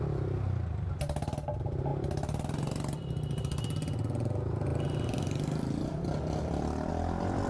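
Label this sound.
motorcycle exhaust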